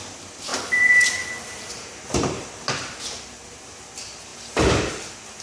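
A piezo buzzer gives one short, steady high beep as the aftermarket alarm's welcome sound when the smart key comes near. This is followed by a series of door thunks and clicks as the doors auto-unlock, the loudest a little before the end.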